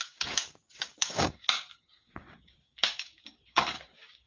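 Sharp knocks and clatters of objects being handled. There is a quick run of them in the first two seconds and a few more about three to four seconds in.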